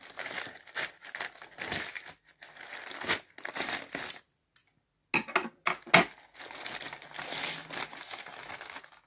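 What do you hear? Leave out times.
Grey plastic postal mailer bag crinkling and tearing as it is cut and pulled open.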